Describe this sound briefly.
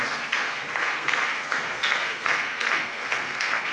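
Applause from many people in a parliament chamber: a dense, even clapping held at a steady level.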